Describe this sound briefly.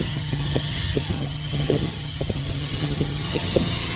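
Snowmobile engine running under way.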